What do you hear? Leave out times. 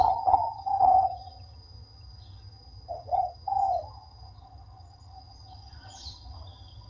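Zebra dove, a Bangkok-bred perkutut, cooing.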